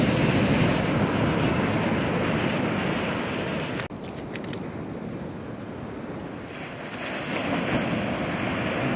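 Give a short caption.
Heavy shorebreak surf: waves breaking and whitewater washing in as a continuous rushing noise.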